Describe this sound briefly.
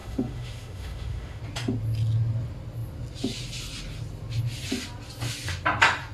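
Kitchen knife cutting through a mango held in the hand, with the slices set down on a cutting board: a scattered series of soft clicks and taps.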